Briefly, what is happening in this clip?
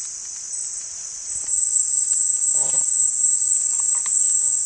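Forest insects keep up a steady high-pitched chorus.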